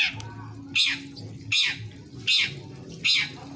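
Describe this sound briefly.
Caged songbird calling over and over.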